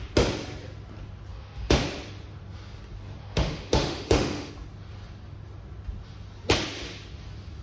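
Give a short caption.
Boxing gloves striking focus mitts: about a dozen sharp smacks, thrown singly or in quick combinations of two or three, with short pauses between.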